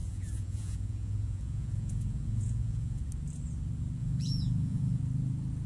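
A steady low rumble, with a short high chirp about four seconds in.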